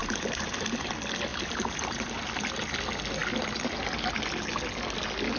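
Steady splashing of running water.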